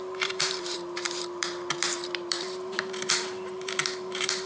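Kitchen knife slicing a red onion on a ceramic plate, the blade clicking against the plate with each cut: about a dozen sharp, irregular clicks, two or three a second.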